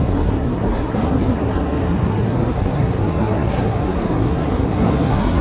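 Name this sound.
gull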